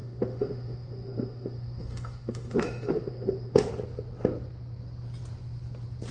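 Metal clinks and knocks as the drive torus of a 1955 Oldsmobile Hydra-Matic transmission is turned by hand and worked onto its splined shaft. The loudest knock comes about four seconds in, and the clinking stops soon after.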